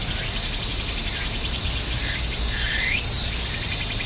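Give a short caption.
A steady high-pitched insect chorus, with birds giving short falling chirps over it.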